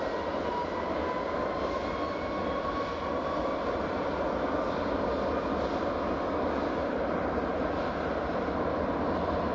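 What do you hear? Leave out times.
Airbus A330-300 twin jet engines at takeoff thrust during the takeoff roll.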